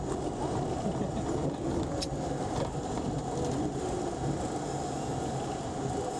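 R32 subway train running along a station platform, heard from inside the car: a steady loud rumble of wheels on rail and traction motors, with a faint sharp click about two seconds in.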